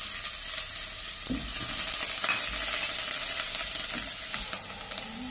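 Chopped onion sizzling in hot oil in a pot as it is stirred with a silicone spatula, with small scraping clicks and one sharper click about two and a half seconds in.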